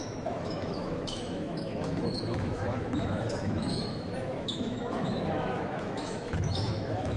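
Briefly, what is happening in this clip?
A basketball being dribbled on a hardwood gym floor, with frequent short squeaks of sneakers, over the steady chatter of spectators in a large, echoing gym.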